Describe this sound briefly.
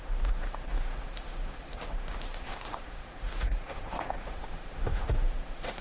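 Sealed foil trading-card pack crinkling and tearing as it is lifted out of its cardboard box and ripped open by hand, with a string of scattered crackles and clicks.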